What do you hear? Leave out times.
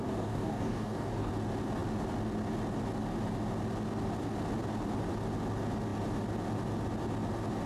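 Sling light aircraft's piston engine and propeller running steadily under power, a constant drone heard from inside the cockpit.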